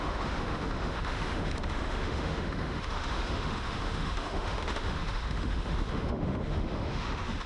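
Mountain bike riding on a hard-packed snow trail: knobby tyres crunching and rumbling over the snow, with a steady rattle of the bike and wind buffeting the microphone.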